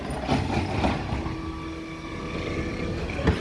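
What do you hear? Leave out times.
Natural-gas automated side-loader garbage truck running as it pulls up and stops, its engine note rising and falling.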